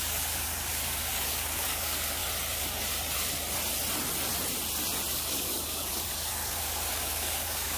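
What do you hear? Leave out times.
500-bar high-pressure washer running: a steady low hum under the loud, even hiss of its water jet blasting a car's bodywork.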